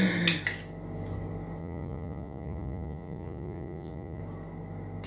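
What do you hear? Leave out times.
A spoon clinking and knocking against the cookware while the rice pudding is tasted.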